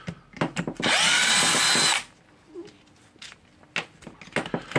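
Cordless drill-driver with a screwdriver bit running in a short burst of just over a second, its whine rising as the motor spins up, then stopping. Scattered handling clicks follow, and the drill starts again at the very end.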